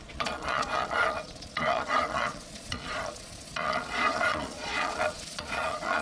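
Oil and melting Golden Ray margarine sizzling in a nonstick frying pan as a slotted spatula stirs through it. The sizzle comes in four strokes of about a second each, with a few sharp clicks of the spatula against the pan.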